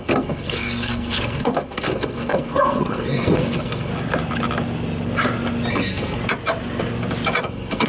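Fingers handling a 2012 Honda Fit's plastic license plate lamp and pressing the tab on its wiring connector: a string of small plastic clicks and taps with handling rubs close to the microphone, as the connector is worked apart.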